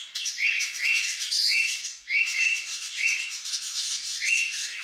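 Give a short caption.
Budgerigars squawking.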